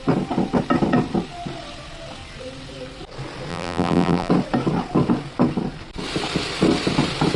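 A spatula stirring and scraping masala paste around a non-stick frying pan, with clicks and scrapes against the pan over frying in hot oil. About six seconds in, a louder, steady sizzle takes over as ground tomato fries in the pan.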